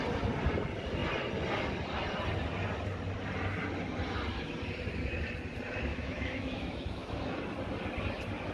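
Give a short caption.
Aircraft engine noise from a plane passing overhead.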